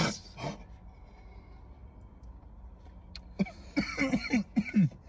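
A man blows out a big hit of vape vapour with a loud breathy exhale, then coughs in a string of short bursts near the end, having been unable to hold the hit in.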